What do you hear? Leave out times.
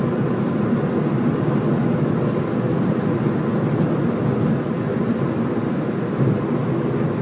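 Steady road and engine noise of a car, heard inside its cabin, an even rumble with no change throughout.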